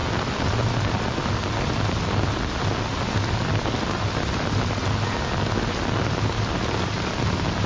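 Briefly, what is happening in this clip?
Steady rain falling, an even hiss with a steady low hum underneath.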